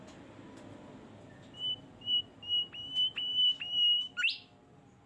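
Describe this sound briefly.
Caged bimoli songbird singing in runs of short chirped notes.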